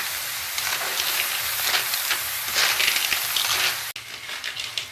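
Blood cockles, holy basil and chili sizzling in a hot wok while a metal ladle scrapes and turns them. The sizzling hiss drops away suddenly about four seconds in, leaving the scraping strokes.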